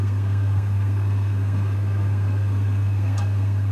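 Loud, steady low electrical hum, with a faint click about a second in and another about three and a half seconds in.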